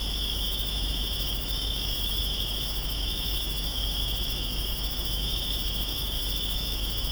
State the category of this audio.
Soundscapes > Nature